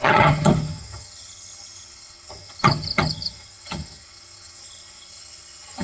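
A handful of sharp, irregular knocks on wood as roof boards are worked into place overhead, the first two the loudest, with a steady high insect drone behind them.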